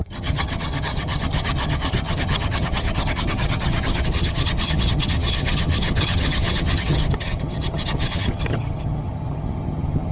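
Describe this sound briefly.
A metal hand-tool blade scraping and cutting back and forth through the dried clay of an earthen oven dome. It comes in quick rasping strokes.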